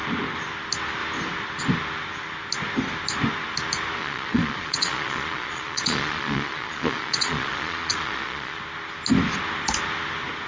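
Computer mouse clicking at irregular intervals, about one or two sharp clicks a second, each with a dull low knock, over a faint steady hiss.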